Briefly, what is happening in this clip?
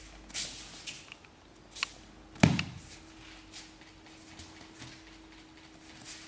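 Thuds of a person thrown down onto padded dojo mats in aikido falls.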